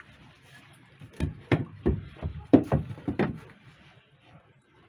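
Wooden cabinet doors and shelves being handled: about six sharp wooden knocks and bumps bunched in the middle, the loudest a little before three seconds in.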